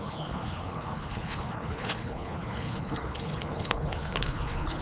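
A steady high-pitched insect drone, with a low rumble underneath and a few sharp clicks about one and a half seconds in and again around three and a half to four and a half seconds in.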